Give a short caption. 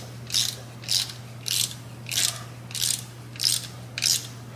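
Hand ratchet clicking as a socket runs down the cam sprocket and crank pinion bolts in a Harley-Davidson Twin Cam's cam chest.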